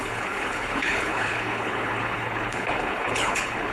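Steel spatula scraping under an adai dosa on an iron tawa and lifting it off, heard as a few short metallic clicks and scrapes about half a second in and again around two and a half seconds in, over a steady low hum and hiss.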